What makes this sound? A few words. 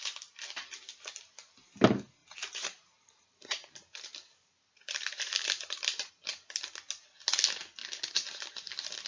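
card wrapper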